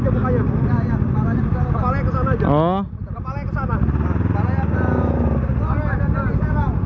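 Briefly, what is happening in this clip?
Motorcycle engine running at idle close by, a steady low rumble.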